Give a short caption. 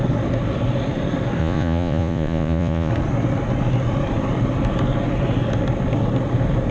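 HO scale model train with an onboard camera car running steadily along the track: continuous rolling noise of the wheels on the rails, with a steady hum.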